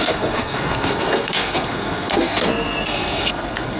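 Sharp plastic clicks and snaps as a knife blade pries at the snap-fit clips of a Samsung SyncMaster monitor's plastic case. There are four main clicks, unevenly spaced, with a brief high squeak just after the last of them.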